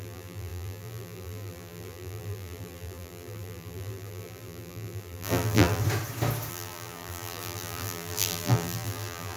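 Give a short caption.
Hot oil sizzling and crackling in a steel pot as chopped garlic and dried red chillies fry.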